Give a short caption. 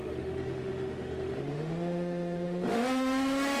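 Several drag-racing engines idling, with throttle blips that step and glide in pitch.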